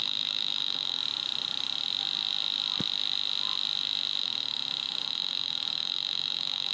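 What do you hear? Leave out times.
Pitch-adjusted recording of a homemade mechanical-TV camera's signal, from a phototransistor light-controlled oscillator, played back on a computer as an NBTV video signal. It is a steady high-pitched whine.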